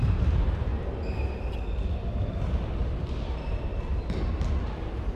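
Footballs being kicked and bouncing on an indoor sports-hall floor during a passing drill, amid a steady murmur of the crowd in the reverberant hall. Short high squeaks come and go every second or so.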